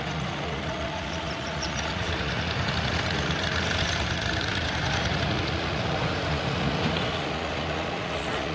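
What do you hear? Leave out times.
Volvo EW130 wheeled excavator's diesel engine running steadily as it digs soil and swings a loaded bucket to a trolley.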